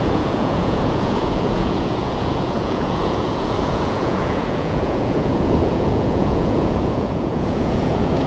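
Ocean surf washing steadily onto a beach, with wind noise on the microphone.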